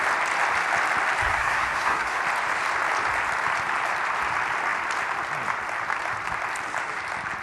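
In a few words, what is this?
applause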